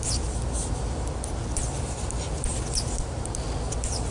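Knitting needles faintly clicking and yarn rubbing as stitches are worked by hand: scattered light ticks and scratches over a low steady hum.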